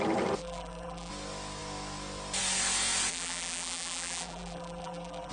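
Bench grinder's 150 W electric motor running steadily at speed with a buffing wheel, giving a constant hum. A brief clattering rattle comes first, and a louder hiss joins the hum for about two seconds midway.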